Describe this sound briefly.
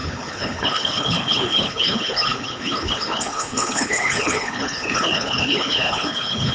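Wild birds singing and chirping in tropical forest.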